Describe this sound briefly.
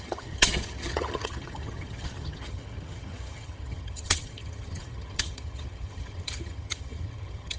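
Dry sticks snapped by hand: a series of sharp cracks.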